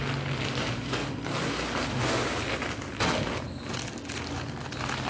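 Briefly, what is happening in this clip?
Plastic courier mailer bag crinkling and rustling as it is handled and turned over, with a few sharper crackles.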